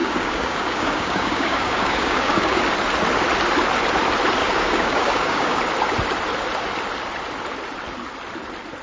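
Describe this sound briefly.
Steady rush of flowing water, like a stream or spilling water feature.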